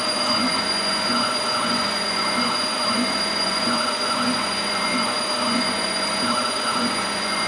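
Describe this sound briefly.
CNC router's 48 V, 400 W DC spindle running near 5,000 RPM with a 1/8-inch bit spiral-drilling a screw hole in aspen, together with the machine's axis motors.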